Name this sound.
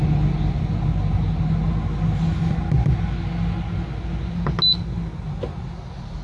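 autopilot controller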